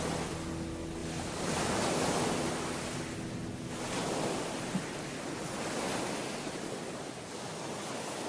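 Sea surf washing onto a sandy beach, the noise of the breaking waves rising and easing in slow surges every couple of seconds, with some wind.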